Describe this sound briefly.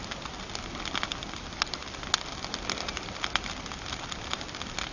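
Wood fire burning with a steady hiss and frequent sharp crackles and pops.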